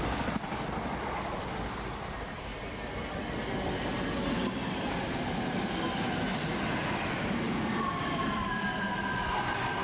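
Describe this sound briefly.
Trains passing through a station, one after another. First a Class 158 diesel multiple unit gives a low engine drone.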